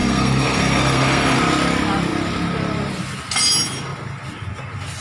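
A motor vehicle's engine running steadily in the background, dropping away about three seconds in. About three and a half seconds in comes a single short metallic clink with a brief high ring.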